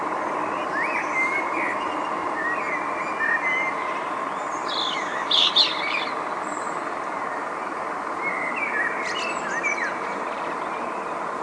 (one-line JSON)
{"title": "tondatei.de: ottostraße köln", "date": "2010-07-13 03:43:00", "description": "vogelsang, straße, straßenbahn", "latitude": "50.95", "longitude": "6.92", "altitude": "53", "timezone": "Europe/Berlin"}